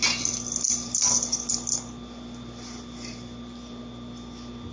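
A few light taps and a soft patter, about a half to one and a half seconds in, as chopped onion is tipped from a small glass bowl into a stainless steel mixing bowl of ground beef. After that only a faint steady hum is left.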